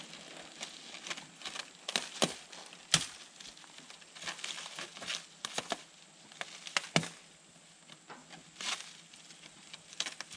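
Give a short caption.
Plastic shrink wrap on a stack of foam insulation boards being cut and ripped off by hand: irregular sharp crackles and snaps.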